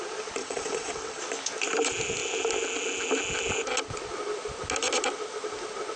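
Camcorder zoom motor whirring steadily for about two seconds as the lens zooms in, followed a second later by a quick run of sharp clicks, over faint camera handling ticks and hum.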